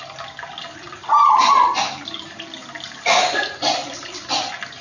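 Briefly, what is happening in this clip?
Fowl calling.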